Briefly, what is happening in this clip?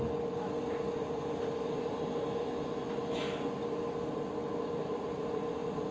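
Interior running noise of a commuter train car: a steady hum with a constant low drone, and a few light clicks.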